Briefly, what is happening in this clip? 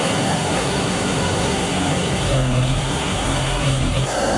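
Cordless jigsaw with a long blade cutting through the camper's 2.5-inch high-density foam roof.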